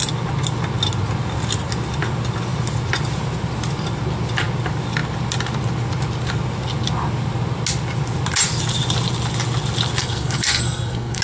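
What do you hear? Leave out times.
Clear plastic tape reels being handled and pushed onto the metal spindles of a Sanyo MR-929-type reel-to-reel deck, giving scattered sharp clicks and knocks of plastic on metal. A steady low hum runs underneath.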